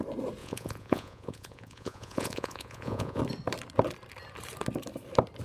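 Scissors cutting open a plastic poly mailer bag: the plastic crinkles and rustles as it is handled, with sharp snips at irregular intervals.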